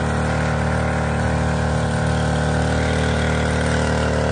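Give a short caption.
Engine of a motorised knapsack power sprayer running steadily while the sprayer pumps a mist of spray out of its lance.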